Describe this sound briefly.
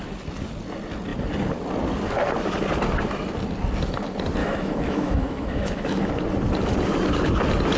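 Wind buffeting the action camera's microphone on a mountain bike descent, mixed with tyre and trail noise and a few sharp clicks and rattles from the bike.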